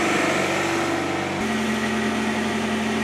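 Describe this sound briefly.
Pancake air compressor (6-gallon tank) switched on with a click, its motor and pump starting at once and running steadily.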